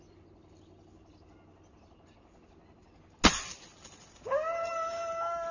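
A single sharp crack of a scoped air rifle firing about three and a half seconds in. About a second later an animal begins a long, steady, high whine with overtones.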